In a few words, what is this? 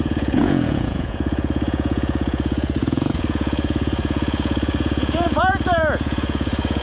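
motorcycle engine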